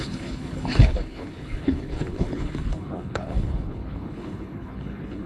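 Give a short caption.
Clunks and knocks on a fishing boat's deck.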